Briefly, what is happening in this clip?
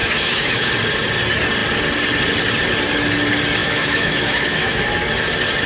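Steam trains at a station: a steady hiss of steam with a low running rumble as a steam-hauled train passes close beneath.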